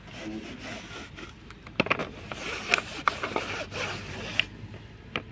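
Hand scrubbing a plastic colander during dishwashing, a scratchy rubbing with several short sharp clicks and knocks of plastic.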